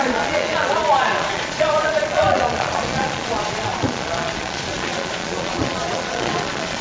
Fruits and vegetables wholesale market
Sony Hi-MD MZ-RH1 +Sony ECM-MS907
8 March 2012, 05:44